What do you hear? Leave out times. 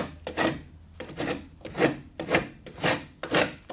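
Wood rasp scraping a cypress toy canoe hull, rhythmic back-and-forth strokes. A quick dense run of strokes comes first.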